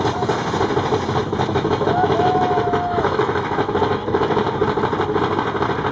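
Mine-train roller coaster running along its track: a loud, steady rumble and rattle of the train. About one and a half seconds in, a brief tone rises and then holds for about a second.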